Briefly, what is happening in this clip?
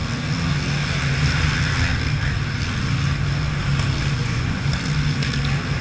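Engine running with a steady low hum, unchanging in pitch, over a broad noisy haze.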